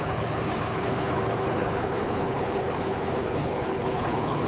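Cab of a loaded truck on the move, heard from inside: steady engine drone and road noise at cruising speed.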